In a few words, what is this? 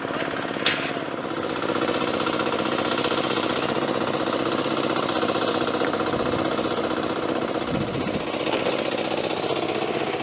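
tractor engine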